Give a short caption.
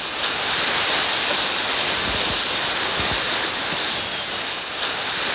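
Steady rush of water and spray along the hull of an ocean racing yacht sailing fast, with a few faint knocks from the boat's gear.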